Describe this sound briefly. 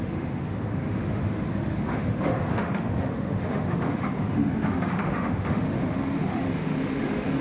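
JCB backhoe loader's diesel engine running steadily as it works.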